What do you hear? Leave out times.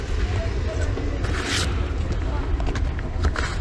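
Paper-sleeved 45 rpm singles being flipped through by hand in a stack: short papery swishes and light slaps as each sleeve is pushed aside, over a low steady rumble.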